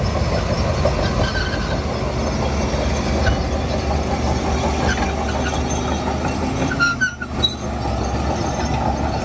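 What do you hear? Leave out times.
Crawler bulldozer's diesel engine running steadily under load as it pushes soil, a deep rumble with short high squeaks here and there from its tracks. The sound drops out abruptly for a moment a few times.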